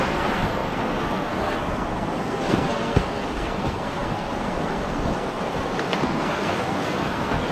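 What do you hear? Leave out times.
Whitewater rushing and churning around a kayak running a creek rapid, a steady roar of moving water with occasional low thumps.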